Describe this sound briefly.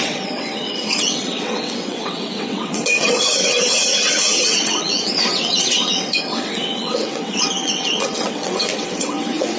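Small birds chirping in repeated quick trills, with scattered knocks and metallic clinks from dry sticks being pushed into a wood-fired stove and a spoon at an aluminium kadai of heating mustard oil.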